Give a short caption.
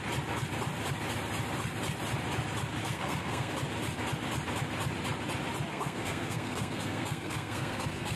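Band sawmill machinery running steadily without cutting, a continuous mechanical drone with a fast, even pulse.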